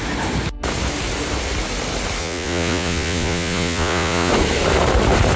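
Wind buffeting a GoPro's microphone with a low rumble, over the wash of sea surf; the rumble grows louder about four and a half seconds in. The sound cuts out for a moment about half a second in.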